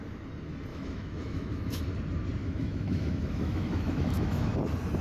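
Double-stack intermodal freight train rolling past, a steady low rumble of wheels on rail that slowly grows louder, heard muffled from inside a car. A short click comes about two seconds in.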